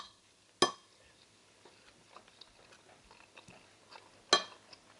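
Wooden spoons clacking against a dinner plate three times, each a sharp knock with a brief ring: right at the start, just under a second in, and about four and a half seconds in. Between the knocks, quiet chewing and small mouth clicks close to the microphone.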